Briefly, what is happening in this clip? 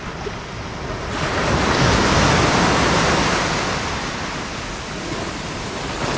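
Ocean surf breaking on a beach.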